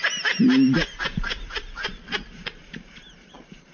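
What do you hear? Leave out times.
Laughter in three bouts of quick, high-pitched ha-ha-ha pulses.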